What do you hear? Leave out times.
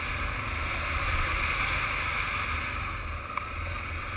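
Motorcycle engine running steadily under way on a rough dirt and gravel road, with wind noise on the microphone and occasional knocks from the bumpy ride.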